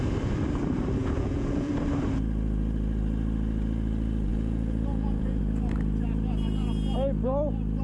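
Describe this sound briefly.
Sport motorcycle riding at freeway speed, its engine note shifting up and down under wind rush on the helmet-mounted microphone.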